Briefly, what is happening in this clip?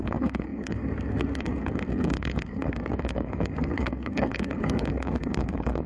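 Wind buffeting the microphone: a steady rumble with frequent small knocks and rattles throughout.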